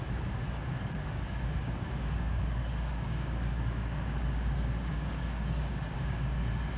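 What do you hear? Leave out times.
East Midlands Trains diesel train's engines running with a steady low rumble and a constant mid-pitched tone.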